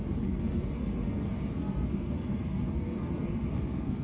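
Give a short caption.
Cabin noise of a jet airliner taxiing: a steady low rumble from the idling jet engines and the rolling aircraft, heard from inside the cabin, with a faint steady high whine.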